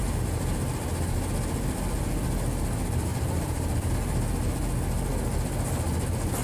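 Gree inverter air conditioner's outdoor unit running: compressor and condenser fan giving a steady low hum with a haze of fan noise, the unit working normally with its H5 fault cleared. A faint click near the end.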